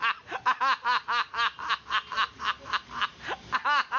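A man laughing: an unbroken run of short snickering pulses, about four a second, each rising and falling in pitch.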